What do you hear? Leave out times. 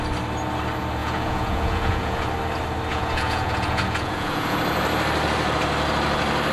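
The diesel engine of a Fendt 1167 Vario MT track tractor running steadily under heavy load as it pulls a nine-shank V-Ripper subsoiling 16 inches deep.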